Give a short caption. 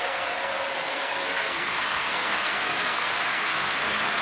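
Lionel O-gauge toy trains running on three-rail track, making a steady rattling clatter of wheels and motors.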